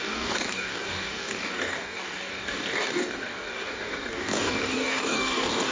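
Electric hand mixer running, its beaters whisking eggs and sugar in a glass bowl, with a few knocks. About four and a half seconds in, its hum steps up higher and louder.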